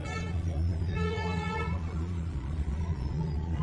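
Steady low rumble of road traffic, with a vehicle horn sounding once, briefly, about a second in.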